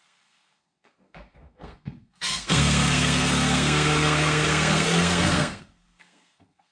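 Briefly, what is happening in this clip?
A few knocks.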